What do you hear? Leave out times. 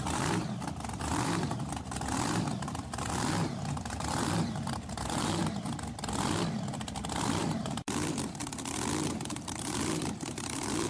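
Supercharged V8 of a blown drag boat idling through open headers with the typical blower surge.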